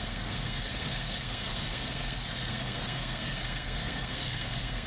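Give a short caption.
Jeep CJ5's AMC 232 straight-six idling steadily after a manifold reinstall, while its carburetor's idle mixture screw is adjusted; the owner has just judged it too rich.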